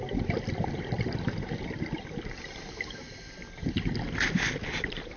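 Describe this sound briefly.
Scuba diver breathing through a regulator, heard underwater through a camera's waterproof housing.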